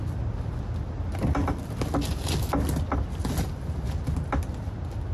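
A string of irregular light metallic knocks and clicks as the tube handle of a push salt spreader is set into the welded steel clips of an ATV mount.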